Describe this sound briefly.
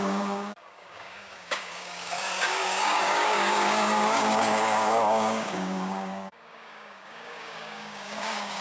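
Small front-wheel-drive rally hatchbacks, among them a Citroën Saxo and a Peugeot 106, passing one after another at full throttle, engines revving high and wavering up and down through gear changes and lifts. Five short passes, each cut off abruptly into the next.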